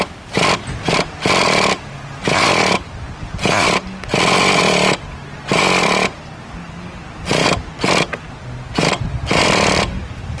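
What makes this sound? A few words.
electric starter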